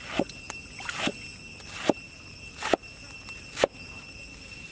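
Knife chopping through a bunch of enoki mushrooms onto a wooden chopping board, five even chops a little under a second apart.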